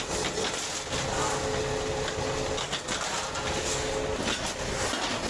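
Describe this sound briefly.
Sheet-metal cutting machine running with a continuous mechanical rattle and clatter over a steady motor hum, as stainless steel sheet is cut.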